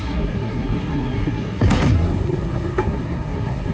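Subway train slowing to a stop at a station platform, heard from inside the car: a steady low rumble with a few sharp clunks, loudest about two seconds in.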